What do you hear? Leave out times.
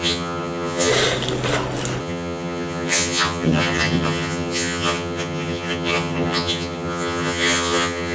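Close-miked crunching and chewing of crispy seasoned fried chicken drumsticks, with many sharp crunches scattered irregularly.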